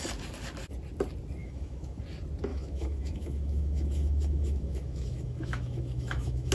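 Paper towel rubbing and dabbing on a plastic doll styling head's face, faint light scratching with a few soft ticks. A low steady hum sits underneath from about halfway.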